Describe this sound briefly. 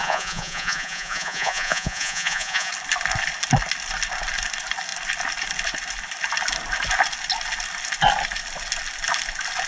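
Underwater sound through a camera housing in the sea: bubbles and churning water with many irregular clicks and knocks.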